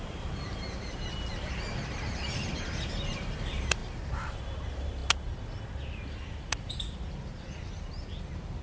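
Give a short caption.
Outdoor park ambience: scattered calls of several birds over a steady low rumble.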